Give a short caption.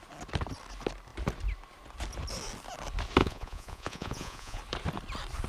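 Crunching and swishing of touring skis climbing through snow, with irregular clicks from ski poles planting into the snow, over a low rumble.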